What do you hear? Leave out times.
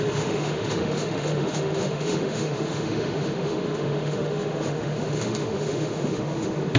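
Paintbrush bristles brushing liquid wax lightly over the relief of a cast picture frame, a faint scratchy rubbing.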